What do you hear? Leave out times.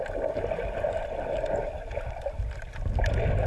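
Underwater sound through a submerged camera: a steady droning hum with muffled water movement, irregular low thumps and scattered small clicks.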